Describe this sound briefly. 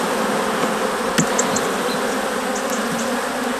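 Honeybees buzzing in a dense steady hum around an opened hive as a comb frame is lifted out.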